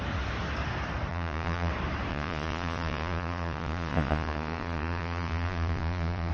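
Steady rumbling background noise, like traffic or wind outdoors, with one short squeak about four seconds in.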